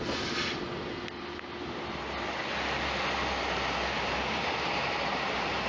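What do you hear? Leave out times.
Trains passing at speed, one after another.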